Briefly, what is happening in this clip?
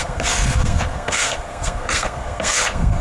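Putty knife scraping across a plywood tabletop as it spreads filler paste, in a series of short, uneven strokes.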